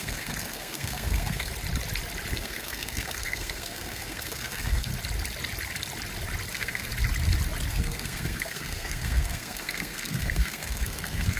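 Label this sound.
brook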